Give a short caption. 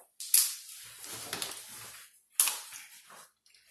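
Crab and shrimp shells cracked and snapped open by hand: a string of sharp cracks and crunches.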